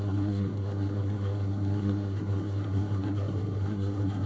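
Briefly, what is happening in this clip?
Electric potter's wheel running with a steady low hum while wet clay turns under the potter's hands.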